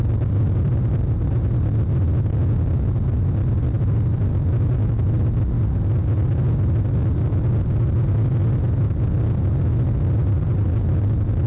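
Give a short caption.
Steady, loud low rumble with a hiss above it, unchanging throughout, with no bird calls heard.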